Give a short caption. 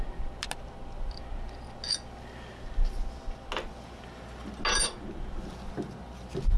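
Scattered light metallic clicks and clinks as the Y-axis ball screw's end bearing block is worked off the mill table by hand.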